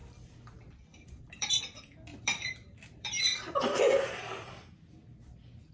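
Metal forks clinking and scraping against dinner plates several times, with a louder, noisier sound lasting about a second around three and a half seconds in.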